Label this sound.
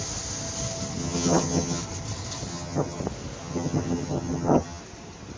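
train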